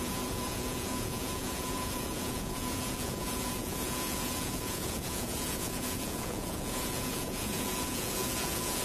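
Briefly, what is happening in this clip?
Passenger train running across a steel truss bridge, heard from aboard: a steady rumble of the wheels on the rails.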